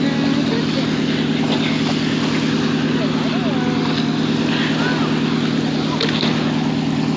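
A steady low drone, like an engine running at a constant speed, under a broad wash of outdoor noise, with a couple of faint clicks about two-thirds of the way through.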